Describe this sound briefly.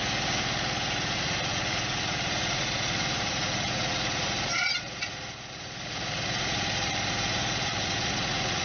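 Deutz F3L1011F three-cylinder diesel engine of a Vermeer LM42 utility plow running steadily.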